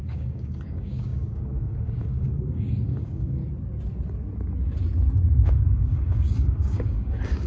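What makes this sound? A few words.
wind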